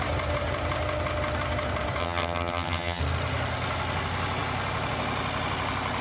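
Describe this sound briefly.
Tractor engine running steadily.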